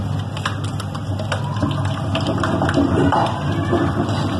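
A hand mixing thick gram-flour (besan) batter in a ceramic bowl: irregular wet sounds of fingers working the batter, with a sharper knock against the bowl a little past three seconds in.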